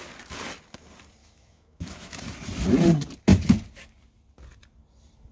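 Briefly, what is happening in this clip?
Hands unpacking a cardboard shipping carton: plastic packaging crinkling and rustling with cardboard scraping, in three stretches, with a few thuds. A boxed battery in a plastic blister pack is lifted out and set down.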